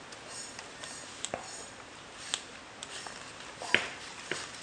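A few scattered light taps and rustles from hands handling a raw chicken wing on a wooden chopping block, pressing and rubbing seasoning into it. The loudest tap comes about four seconds in.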